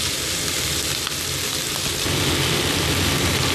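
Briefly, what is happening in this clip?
A knife cuts through broccoli on a wooden chopping board with a few short knocks.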